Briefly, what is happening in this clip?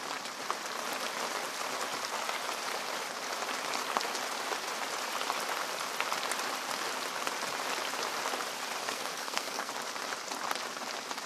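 Rain pattering on a sailboat's deck hatch, heard from inside the cabin.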